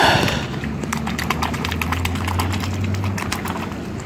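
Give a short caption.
A mute swan dabbling its bill at the water's surface: dense, rapid little clicks and slurps.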